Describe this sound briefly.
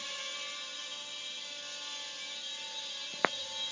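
Blade Nano QX micro quadcopter's four small motors and propellers whining in flight, the pitch wavering up and down as the throttle shifts, with a few sharp ticks.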